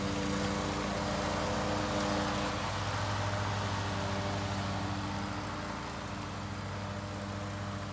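Ferris stand-on zero-turn lawn mower running steadily while mowing, its engine hum under the noise of the blades. It passes close by and then moves off, growing slightly quieter over the last few seconds.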